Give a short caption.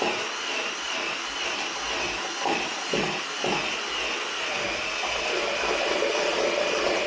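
Plaster mix being stirred and scraped in a bucket: irregular scraping strokes with two short pauses.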